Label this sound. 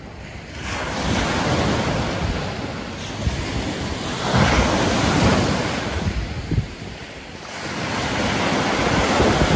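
waves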